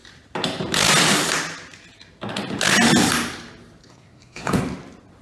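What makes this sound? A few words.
power tool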